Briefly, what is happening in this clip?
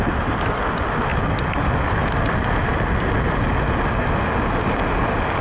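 Wind rushing over the microphone of a moving bicycle, with a steady low rumble from riding on a paved path and a few light clicks and rattles.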